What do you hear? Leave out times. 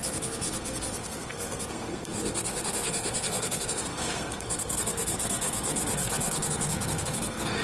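Blue coloured pencil scratching across a book page in quick, close shading strokes, pausing briefly a few times.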